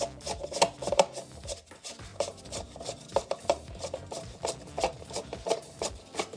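Hands assembling a wooden IKEA Ektorp armchair frame: irregular clicks, knocks and scraping, a few a second, as fittings at the base of the frame are worked.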